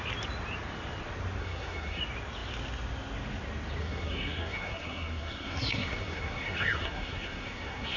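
Birds giving scattered short chirps and call notes over a steady low background hum, with the sharpest call about six seconds in.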